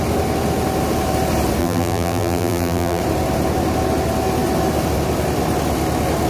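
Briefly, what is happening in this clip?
Ford 3610 tractor's three-cylinder diesel engine running steadily at an even speed, heard close up from the driver's seat.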